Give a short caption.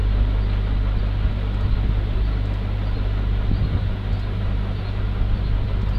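Steady background noise: a constant low hum under an even hiss, with no speech.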